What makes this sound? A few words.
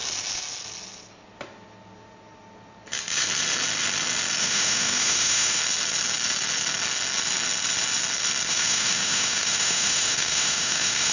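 MIG welder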